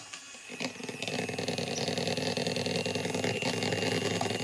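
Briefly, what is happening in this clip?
Electric hand mixer running steadily, beating a mixture in a bowl. It runs in two long stretches with a quieter gap between them.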